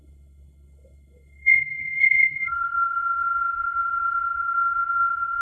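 Two-tone sequential paging tone-out on a fire dispatch radio, alerting units to a dispatch. About one and a half seconds in, a higher tone sounds for about a second with a few clicks over it, then drops to a lower tone held for about three seconds that cuts off sharply.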